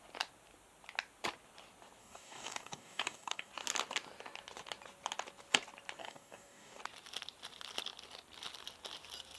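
Packaging crinkling and rustling as a parcel is unpacked by hand, with many scattered sharp clicks and taps.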